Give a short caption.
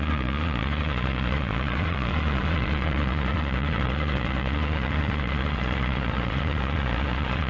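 Triumph Tiger 900 Rally Pro's 888 cc inline-triple engine running steadily at low revs while riding.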